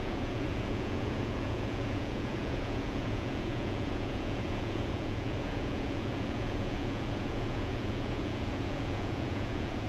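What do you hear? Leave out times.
Combine harvester running steadily while picking corn, an even low engine and threshing drone heard from inside the cab. It is running smoothly, sounding good.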